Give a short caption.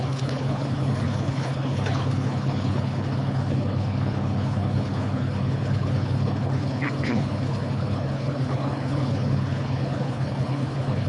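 Diesel engine of a Caterpillar-based ultra-high-reach demolition excavator (DEM 50) running steadily while its jaw works the top of a concrete tower block.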